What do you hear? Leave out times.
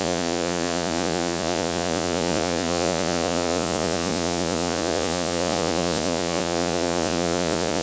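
Steady, even background noise of a large indoor hall with a seated crowd, heard with an old video recording's hiss. No distinct sounds stand out.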